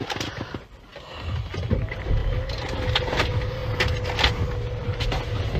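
Car cabin noise: a low engine and road rumble that comes up about one and a half seconds in and holds steady, with a steady hum over it and a few short clicks.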